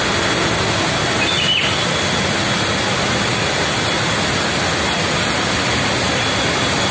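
A steady rushing hiss of outdoor ambience, with a bird giving a short, downward-sliding call twice, about six seconds apart.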